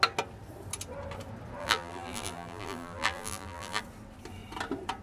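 Scattered sharp clicks and light knocks, about ten at uneven intervals, from hands and a tool working at the black plastic side panel of a generator to free its last bolt.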